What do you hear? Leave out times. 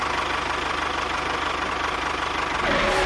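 Tractor engine running.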